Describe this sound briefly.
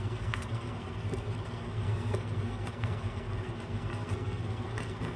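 A person chewing Toblerone chocolate with her mouth closed.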